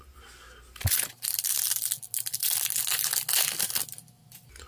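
Foil wrapper of an Upper Deck hockey card pack being torn open and crinkled: a quick run of crackling, rustling tears starting about a second in and lasting roughly three seconds.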